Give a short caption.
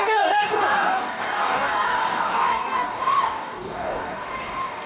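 Wrestling-arena sound.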